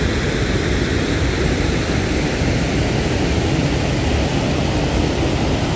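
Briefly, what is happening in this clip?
River water pouring over a stepped weir: a steady, even rush.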